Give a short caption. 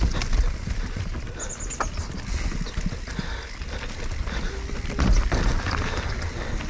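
Mountain bike descending a rough technical trail: tyres on dirt and rock, with the bike rattling and knocking over bumps and a heavy low rumble of wind on the microphone.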